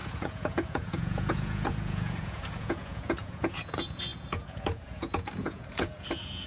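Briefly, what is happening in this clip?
A long curved fish knife chopping small trevally on a wooden log block.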